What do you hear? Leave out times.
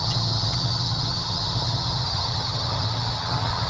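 Steady insect chorus, a high even drone, over a low steady hum.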